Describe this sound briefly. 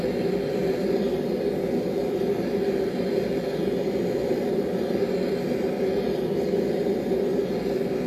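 Forge running steadily and loudly while a knife blade heats toward quenching temperature.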